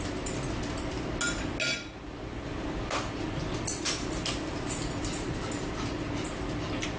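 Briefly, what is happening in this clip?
Sharp clinks and knocks of cutlery and dishes at a dining table.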